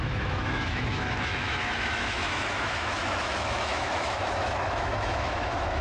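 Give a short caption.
Airbus A330-743L Beluga XL's twin Rolls-Royce Trent 700 turbofans at takeoff power.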